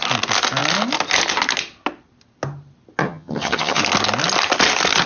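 Thin clear plastic packaging bag crinkling and crackling as an action figure is worked out of it by hand, in two spells with a brief pause about one and a half seconds in.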